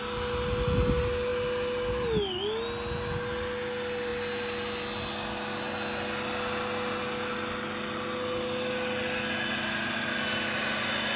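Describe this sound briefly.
Electric air pump switching on and spinning up to a steady whine, inflating a large inflatable camel pool float.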